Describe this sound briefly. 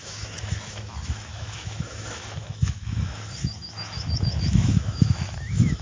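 Outdoor pasture ambience with birdsong.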